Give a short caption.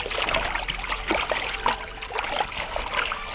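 Snakehead murrel fish pieces cooking in their own juices in a large iron wok over a wood fire: a wet bubbling and sizzling full of small crackling pops.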